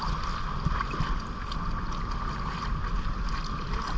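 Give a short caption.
Sea-Doo Switch jet-drive pontoon boat's engine running steadily, with wind buffeting the microphone.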